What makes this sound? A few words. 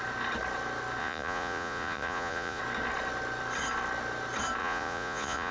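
brake lathe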